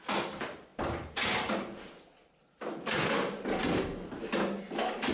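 Repeated knocks and thuds of plastic underfloor-heating pipe being stepped and pressed down into knobbed plastic insulation panels, about one or two a second, with a brief pause just before two and a half seconds in.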